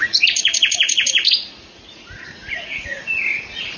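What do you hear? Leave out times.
Several wild birds singing and calling together.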